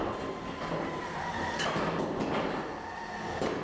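3 lb full-body spinner combat robot whirring steadily, with several sharp metal-on-metal hits in the second half as the robots collide.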